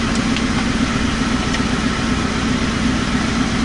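Car engine idling with a steady low hum, with a few faint clicks from the head unit and its wiring being handled.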